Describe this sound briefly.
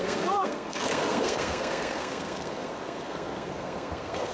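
A man's voice calling out in several short rising-and-falling cries.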